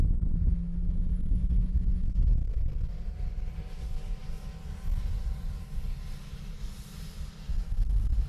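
Rolls-Royce Spey turbofan engines of a Hawker Siddeley Nimrod MR2 running on the ground: a high whine rises steadily in pitch as an engine spools up, over a loud low rumble. A steadier, lower hum joins about two and a half seconds in.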